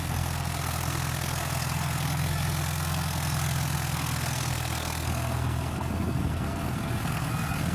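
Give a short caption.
1997 New Holland 6640SL tractor's four-cylinder diesel engine idling steadily.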